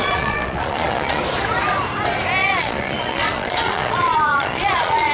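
Outdoor background of children's and other people's voices, with a few high-pitched calls and shouts standing out over the chatter.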